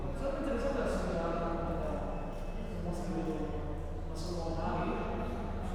Muggia, bus station, waiting for a lift to Lazaretto. station hall ambience, people talking, cafe is closed.
(SD702, DPA4060)